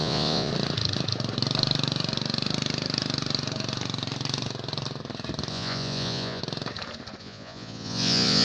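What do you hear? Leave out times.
Motorcycle engine running under load as it tows a roped log down a dirt trail.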